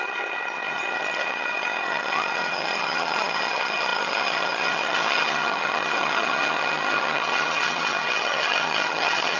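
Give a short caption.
Grade-crossing warning bells ringing steadily while a light-rail trolley rolls through the crossing.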